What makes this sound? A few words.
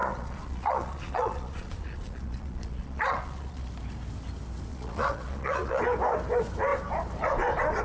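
dog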